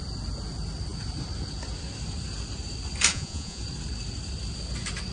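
A short, sharp hiss of aerosol wound spray about three seconds in, with two fainter short hisses around five seconds, as green antiseptic is sprayed onto a horse's sutured face wound. Under it, insects keep up a steady high-pitched drone.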